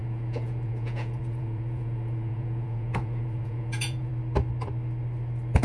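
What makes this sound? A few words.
food handling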